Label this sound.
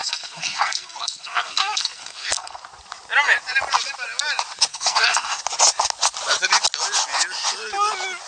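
fish splashing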